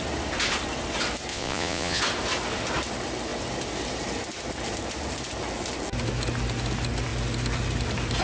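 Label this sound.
plastic wrapper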